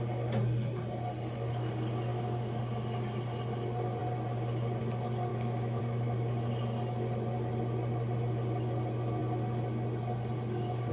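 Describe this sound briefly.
Electric pottery wheel's motor humming steadily as the wheel head spins, while wet clay is coned up and down under the hands. Four sharp clicks stand out over the hum.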